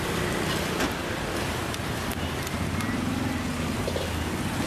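Steady low rumble of street traffic beside a charcoal grill stall, with a few light clicks of metal tongs on the grill grate. A steady engine hum joins about three seconds in.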